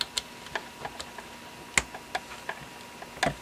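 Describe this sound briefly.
Small, irregular clicks and taps of wires and plastic connectors being handled and pushed into a plastic project box.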